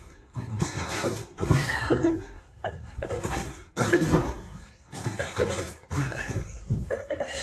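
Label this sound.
laughter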